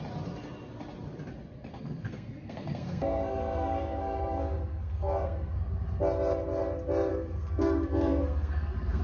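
Freight cars of a passing CSX train rolling along the rails. About three seconds in, a CSX diesel locomotive's air horn sounds a chord in four blasts, three long and the last one short, over the locomotive's deep engine rumble.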